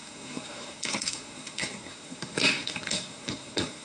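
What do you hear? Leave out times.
Hand work on an early Harley-Davidson Shovelhead four-speed gearbox: metal parts and tools clicking, knocking and scraping at irregular intervals, with a few sharper knocks now and then.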